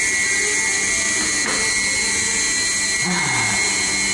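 Small electric motor driving the hydraulic pump of a scale model crane, whining steadily at a high pitch. A single sharp click comes about one and a half seconds in.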